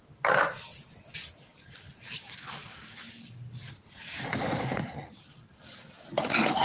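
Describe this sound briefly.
A metal spoon clinking and scraping against stainless steel bowls as wet cat food is dished out, in irregular sharp clinks. Cats eating from the bowls, lapping and chewing the wet food.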